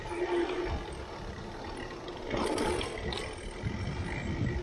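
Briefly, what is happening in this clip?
Mountain bike riding down a dirt singletrack: steady tyre noise on the dirt and the rattle of the bike over roots and bumps. A few sharp knocks come through.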